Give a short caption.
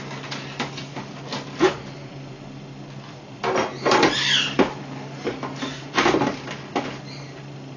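Plastic lid and pusher of a KitchenAid food processor clicking and knocking against the bowl as the lid is lined up, pushed down and twisted to lock.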